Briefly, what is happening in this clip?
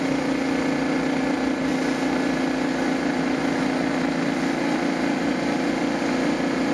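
Motorcycle engine running under way at a steady cruising speed.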